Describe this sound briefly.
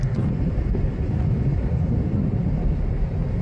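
Low, steady rumble of an LNER Azuma high-speed train at a station platform, with wind buffeting the microphone.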